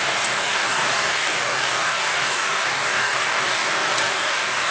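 Steady hiss of background noise, with a few faint light clicks.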